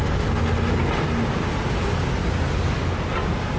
Ln., Sec., Roosevelt Rd. - At the construction site next to the park
At the construction site next to the park, traffic sound, Construction noise
Zoom H4n + Rode NT4
Zhongzheng District, Taipei City, Taiwan